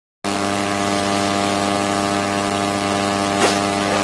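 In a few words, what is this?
mains hum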